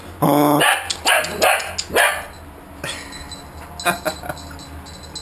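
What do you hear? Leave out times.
Small dog barking in a burst of short barks in play, egged on to attack.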